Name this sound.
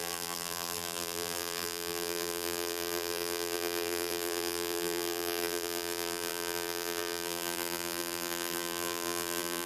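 cut-off saw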